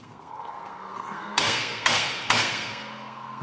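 Saab B204 engine's aluminium sump struck three times in quick succession, each sharp blow followed by a brief metallic ring, as it is knocked up onto its locating dowel.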